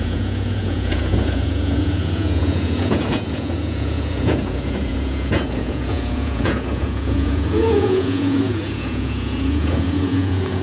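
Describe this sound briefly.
Heavy diesel engines of a wheel loader and a crawler excavator running under load as they shift landslide mud, the engine note shifting as they work.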